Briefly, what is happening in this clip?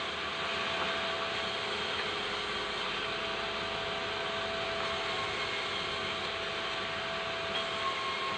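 Sawmill band saw running and sawing lengthwise through pulai logs: a steady machine whine over a continuous sawing hiss.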